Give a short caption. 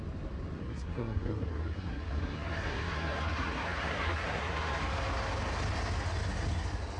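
Trains rolling past close by on the tracks alongside, their wheels and cars rumbling and clattering.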